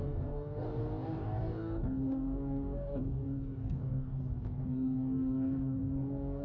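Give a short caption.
BMW G80 M3's twin-turbo straight-six heard from inside the cabin on track, its pitch climbing under acceleration and dropping back several times at shifts or braking, over steady low tyre and road rumble.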